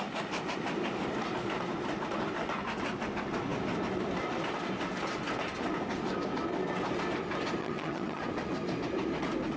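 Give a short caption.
Coaches of a steam-hauled passenger train passing close by, their wheels clattering rhythmically over the rails.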